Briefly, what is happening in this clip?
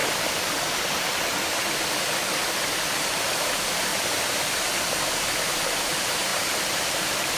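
Steady rushing water of a waterfall, an even hiss with no other sounds standing out.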